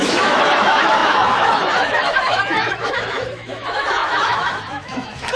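Audience laughter at a pie-in-the-face gag. It is strongest in the first couple of seconds, eases off, then swells again near the end.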